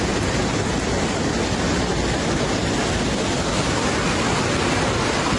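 Muddy flash-flood water rushing down a road as a torrent, a loud steady rush of water with no break.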